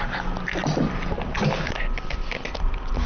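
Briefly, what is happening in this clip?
A dog eating and chewing: a run of irregular small crunches, clicks and bites as it works at its food and a chew stick.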